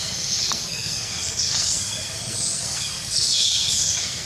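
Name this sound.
monkey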